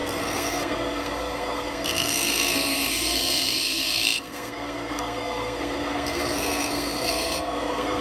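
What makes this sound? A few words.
wood lathe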